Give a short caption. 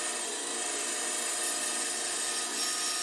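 Bandsaw running and its blade cutting a curve through a wooden block.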